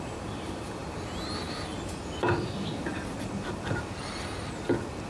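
Two light clicks, about two and a half seconds apart, as a Briggs and Stratton primer carburetor is set down and lined up on its new gasket and diaphragm on the mower's fuel tank. The first click is the louder; between them is quiet room tone.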